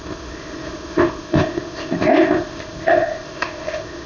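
Mostly quiet, with a few faint clicks and taps of a table knife and bread slices being handled on a countertop.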